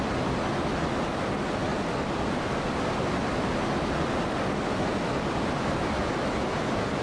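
Steady, even rush of water from a fast, muddy mountain river over rocks, with a tall waterfall behind it.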